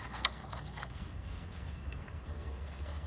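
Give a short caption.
A brush scrubbing the plastic speaker grille and cabinet of a National Panasonic T-100D transistor radio in soapy water, with scratchy rubbing and small clicks.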